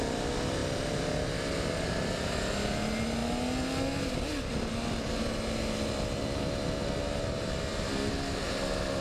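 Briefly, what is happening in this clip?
BMW S1000RR inline-four engine running on light throttle, its note rising and falling gently.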